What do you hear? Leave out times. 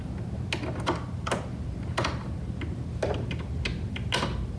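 Light clicks and taps of small metal and plastic parts being handled at a Janome 2212 sewing machine's needle and bobbin area, at irregular intervals.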